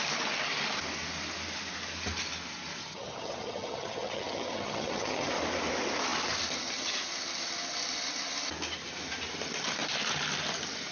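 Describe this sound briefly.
Motorised Lego trains running along plastic track, swelling and fading as they pass. Several sudden crashes break in, with plastic bricks clattering.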